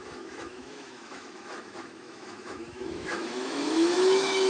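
Countertop blender motor churning a thick pesto sauce, first at a steady lower speed. About three seconds in it speeds up and gets much louder, its pitch rising, and it starts to drop again near the end.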